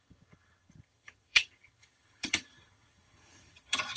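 Small hard objects handled and set down on a desk: a few soft taps, a single sharp click about one and a half seconds in, then a quick double click about a second later.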